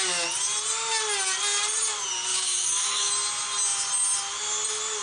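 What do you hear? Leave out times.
Corded Dremel rotary tool with a cutting wheel whining at high speed as it cuts into the bead of an ATV tire at the steel rim. Its pitch sags briefly early on.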